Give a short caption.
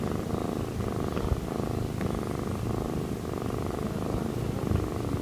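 Mother cat purring steadily and faintly while nursing her kittens.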